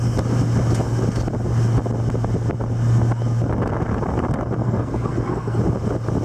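Motorboat engine running steadily at speed with a constant low drone, under wind buffeting the microphone and the rush of water and spray.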